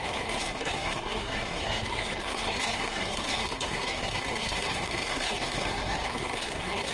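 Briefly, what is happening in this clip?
Heavy thunderstorm rain and wind beating on an RV, heard from inside as a steady, dense rush of noise.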